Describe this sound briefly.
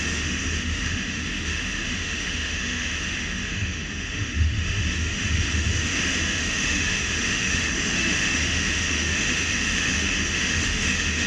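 Steady road noise from a car driving at speed.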